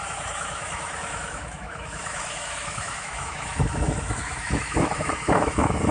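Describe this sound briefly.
Engine of a crash barrier (guardrail) installation machine running steadily.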